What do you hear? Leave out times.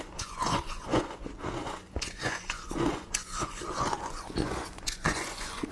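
Person biting and chewing packed shaved ice flavoured with passion fruit juice.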